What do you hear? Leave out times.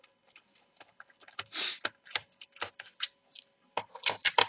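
A small hand screwdriver backing screws out of a laptop's plastic bottom case: irregular runs of light clicks and ticks, with louder clusters here and there.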